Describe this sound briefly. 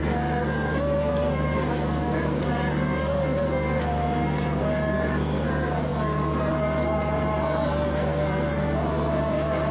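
Steady low diesel hum from a standing train, with the babble and calls of a large crowd over it.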